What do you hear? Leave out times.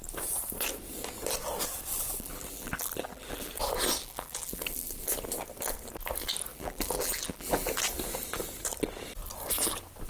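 Close-miked eating of chicken in thick curry gravy by hand: chewing and biting heard as a dense, irregular run of short wet clicks.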